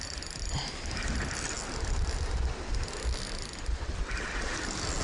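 Wind buffeting the microphone in gusts, with the whir of a spinning reel being cranked to retrieve a lure.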